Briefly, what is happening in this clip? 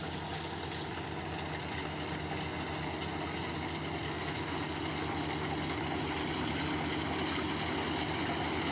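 Bina Pertiwi compact rice combine harvester running steadily while cutting ripe rice, its engine and machinery getting louder as it comes closer.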